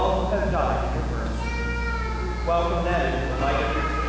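A faint, fairly high-pitched voice in three short stretches whose pitch rises and falls.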